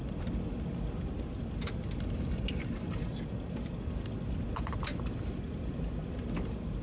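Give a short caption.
Car driving slowly over a dirt road, heard from inside: a steady low rumble of tyres and road, with scattered sharp ticks and clicks throughout.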